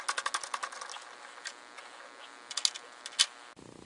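Two bursts of rapid small metallic clicks and rattles, the first in the opening second and a shorter one near the end, as a twist drill bit is fitted into a drill press's keyed chuck and the chuck is closed on it.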